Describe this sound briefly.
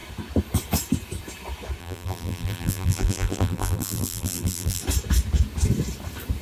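Passenger coaches of an express train rolling past at moderate speed, the wheels clattering and knocking over the rail joints in uneven runs.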